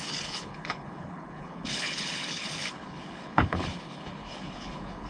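Aerosol can spraying into a rag in two short bursts of hiss, the first stopping about half a second in, the second about two seconds in and lasting about a second. A sharp knock a little after halfway, the can being set down on the table, then soft rubbing of the rag.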